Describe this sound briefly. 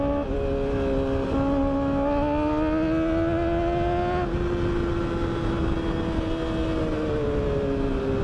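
Kawasaki ZX-4RR's 399 cc inline-four engine running at high revs while the bike is ridden hard. Its pitch climbs and drops repeatedly, stepping abruptly several times with gear changes and throttle, over steady wind rush on the microphone.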